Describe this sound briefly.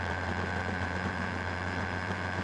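Motorcycle engine running at a steady cruise, with wind and road noise on the move. It holds a low, even drone with no revving or gear changes.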